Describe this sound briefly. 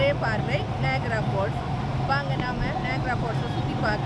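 A woman speaking over busy street noise, with a steady low hum underneath.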